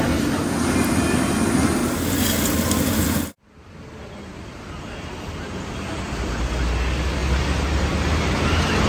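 Steady city traffic noise. It cuts out abruptly about three and a half seconds in, then fades back up, with a heavy low rumble near the end.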